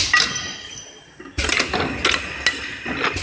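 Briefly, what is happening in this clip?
Small automatic toothpaste tube filling and sealing machine running: repeated clicks and clacks in quick clusters as its rotary table indexes tubes.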